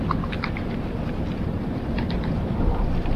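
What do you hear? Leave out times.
Steady low rumble of the Mesabi Miner, a 1,000-foot Great Lakes ore freighter, moving through an ice-choked canal.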